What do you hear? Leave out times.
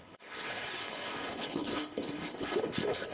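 Knife cutting through a cardboard TV box to make a cable hole: irregular scratching and sharp clicks.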